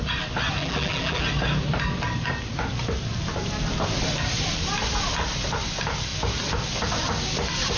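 Large metal spoon clinking and scraping in a stainless steel bowl of chopped pork sisig, over the sizzle of sisig on hot sizzling plates. The clinks are thickest in the first half, and the sizzling hiss is louder in the second half.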